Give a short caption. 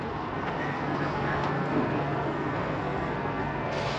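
Ratchet straps on a flatbed trailer load being worked by hand: irregular clicks, clanks and knocks from the metal ratchet buckles and loose webbing.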